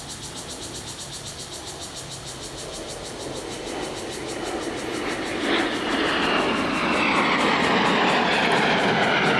Beneath trees, Traffic Sound, Cicadas sound, Fighter flying through
Zoom H2n MS+XY